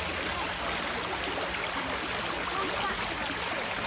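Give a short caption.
River water flowing steadily past the bank, an even rushing of running water.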